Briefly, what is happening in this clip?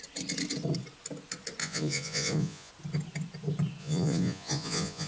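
Small flat-blade screwdriver scraping and picking flaky rust off a corroded steel bayonet scabbard and hilt. It comes in bursts of rapid scratchy clicking, with short pauses between strokes.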